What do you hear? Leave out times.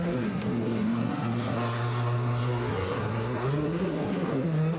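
A procession of Lamborghini sports cars driving past one after another, their loud engine notes overlapping and rising and falling as each car revs and passes.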